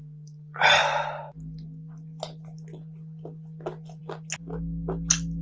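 A loud, breathy exhale about half a second in, then a run of short, quick wet mouth clicks and smacks of eating as rice and a tomato slice are eaten by hand, over a steady low electrical hum.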